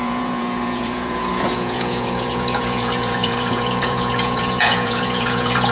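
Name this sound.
aquarium pump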